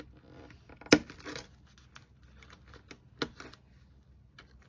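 Clear plastic binder envelopes handled and fitted onto metal binder rings: plastic crinkling and rustling with scattered clicks, the sharpest about a second in and another a little after three seconds.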